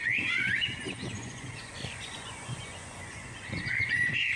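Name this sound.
songbird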